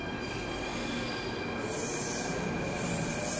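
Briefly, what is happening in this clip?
Athens Metro train running on the rails.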